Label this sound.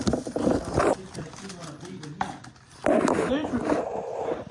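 voice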